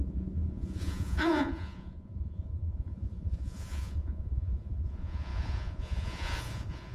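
A woman's short gasping cry that wavers and falls steeply in pitch about a second in, over a steady low rumble, followed by a few breathy hisses of heavy breathing.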